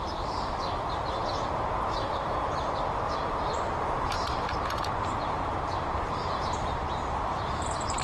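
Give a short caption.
Wild birds calling and chirping around a backyard feeder, with a few sharp taps and clatters.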